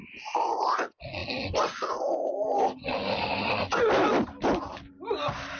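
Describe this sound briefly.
A man groaning, grunting and wailing in long, strained bursts, some hoarse and some rising and falling in pitch, as if in pain.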